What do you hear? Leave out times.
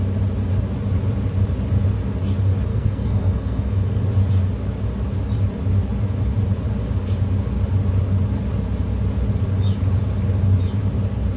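Cabbage pakoras deep-frying in a pan of oil, sizzling with scattered small pops, over a steady low hum.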